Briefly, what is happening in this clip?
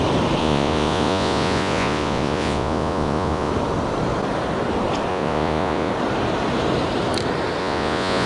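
Sea surf breaking and washing steadily over a shallow rocky reef, with wind on the microphone.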